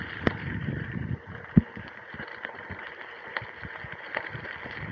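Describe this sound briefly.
Loaded bicycle rolling on a wet gravel path: tyres hissing and crunching over the wet surface, with scattered sharp clicks and taps from the bike.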